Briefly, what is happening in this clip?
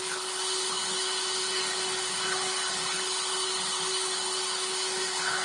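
Piranha desktop CNC router V-carving letters into a wooden board: the router motor runs with a steady whine over the noise of the bit cutting, while short higher tones come and go as the machine moves the bit between strokes.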